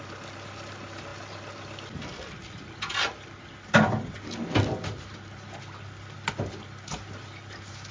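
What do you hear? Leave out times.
Gentle trickling and lapping of river water against the aluminium hull, over a faint steady low hum.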